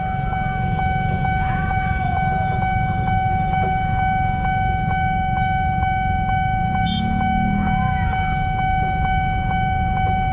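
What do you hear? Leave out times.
Railway level-crossing warning siren sounding one steady, unbroken high tone over road-traffic rumble.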